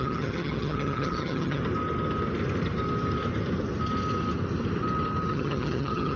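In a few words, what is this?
reversing alarm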